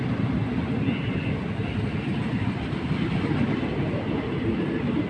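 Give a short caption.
Passenger train coaches rolling past close by, a steady rumble of wheels on the rails.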